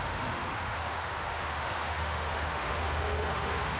Sound effects > Vehicles
A stereo recording of a busy suburban highway in Northern Virginia - Rt. 66 at rush hour. The mics were about 50m away, though I'd like to get closer. I always found the noise of this highway enchanting.